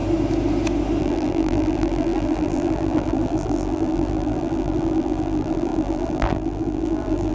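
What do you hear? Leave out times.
Steady cabin noise inside a Boeing 737-800 descending to land: the drone of the engines and airflow.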